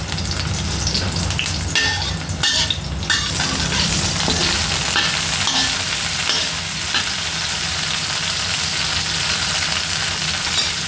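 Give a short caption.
Garlic and ginger frying in hot oil in a stainless steel wok.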